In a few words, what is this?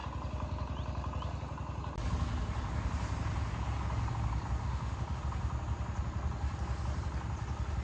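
engine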